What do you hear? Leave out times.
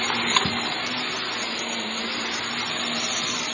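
Small blue corded upright vacuum cleaner running steadily over carpet with a steady motor hum.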